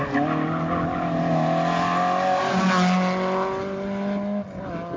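Rally car engine held at high revs as the car comes up the road and passes close by. It is loudest about three seconds in, with a brief drop in level near the end.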